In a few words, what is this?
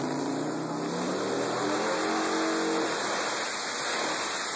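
motorcycle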